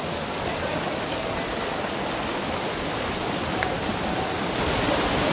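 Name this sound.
stream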